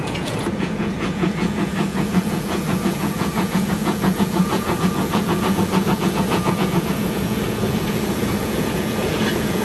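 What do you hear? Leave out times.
Narrow gauge steam locomotives working trains past, with rapid exhaust beats, hissing steam and the clatter of carriages on the rails.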